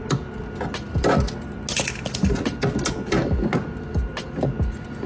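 Irregular clicks and knocks of hands handling parts at a deep freezer's compressor and its fittings, with a brief rustling scrape about one and a half seconds in.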